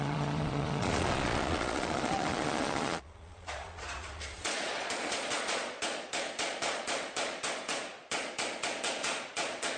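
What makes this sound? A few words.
rifle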